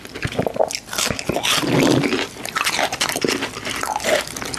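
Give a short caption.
Close-miked eating sounds of crispy fried food (chicken nuggets and fries): bites and chewing with dense, irregular crunching and crackling.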